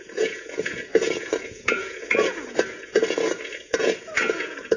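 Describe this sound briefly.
Metal spatula scraping and clinking against an aluminium pot, stirring chopped coconut that sizzles in the hot pot.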